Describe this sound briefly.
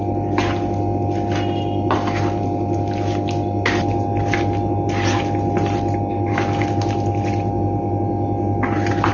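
A spoon stirring wet, marinade-coated chicken pieces in a bowl: a wet squelching with irregular clicks and taps of the spoon against the bowl, over a steady low hum.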